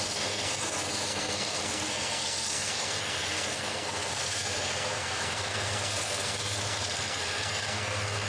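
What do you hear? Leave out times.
Aerospatiale AS332L1 Super Puma helicopter running on the ground, its turbine engines and main rotor turning steadily.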